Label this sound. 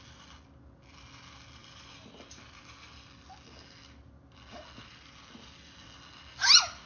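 toy motor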